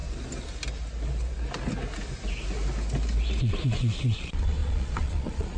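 Handling noise of a cable being fed behind plastic dashboard trim: scattered light clicks and rustles over a low steady rumble. Around three seconds in, a quick run of four short low pitched sounds comes with a brief scrape.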